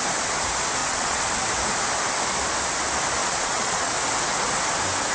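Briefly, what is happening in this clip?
A river running steadily: an even, unbroken rush of flowing water.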